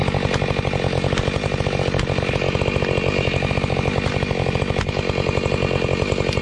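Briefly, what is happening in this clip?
Husqvarna 592 XPG two-stroke chainsaw idling steadily, with scattered clicks from a felling jack being worked in the back cut.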